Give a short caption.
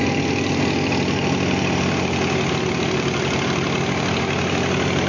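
Tractor-driven wheat thresher running steadily: the tractor engine's steady hum under the broad rushing noise of the thresher's spinning drum and pulleys working through straw.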